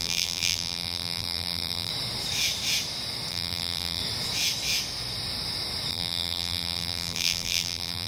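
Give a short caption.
Night insect chorus: a steady high cricket trill.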